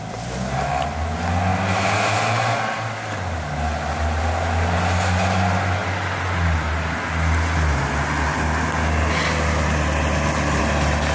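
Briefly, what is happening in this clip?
Hyundai Tiburon with a freshly welded headers-back exhaust and Thrush Turbo muffler, driving toward the listener and accelerating. The engine note rises and falls several times as it pulls through the gears, and it grows louder as the car nears.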